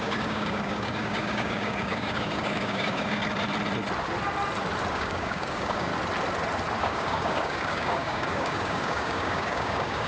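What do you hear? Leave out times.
Outboard motors running at a boat ramp.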